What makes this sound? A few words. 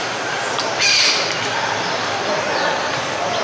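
animal call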